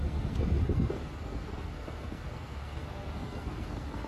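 Steady low hum inside a parked car's cabin, from the running car and its ventilation, a little louder with some rustle in the first second.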